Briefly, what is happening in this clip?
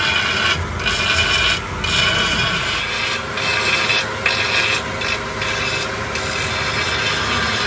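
Abrasive grinding wheel on a power tool grinding the broken edge of a tractor's cast-iron engine block: a steady rasping grind with a high motor whine, broken by brief dips as the wheel lifts off the metal.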